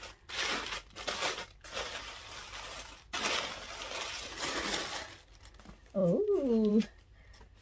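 Tissue paper rustling and crinkling in several bursts as it is pulled off and away from a fabric dust bag. About six seconds in, a short, excited, wordless vocal sound from the woman, lasting about a second.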